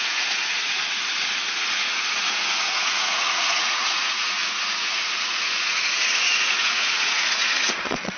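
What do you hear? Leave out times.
Several battery-powered Plarail toy trains running on plastic track: a steady whirring and rattling of small motors and wheels that swells when a train passes close by.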